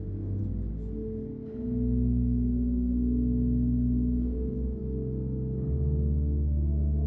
Senamiestis, Vilnius, Litouwen - Organ St. Anna church